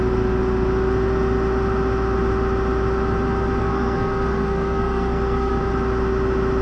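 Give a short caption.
John Deere 310SG backhoe's diesel engine running, heard from inside the cab.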